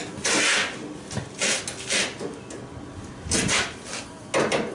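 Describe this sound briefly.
Irregular metallic clanks and knocks from a steel exhaust pipe section being handled and knocked against a steel welding table.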